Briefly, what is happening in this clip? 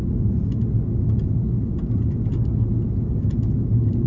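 Steady in-flight cabin noise of an SAS Airbus A330: a low, even drone of engines and airflow heard inside the cabin, with a few faint light ticks.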